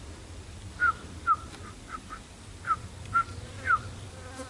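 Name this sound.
animal calls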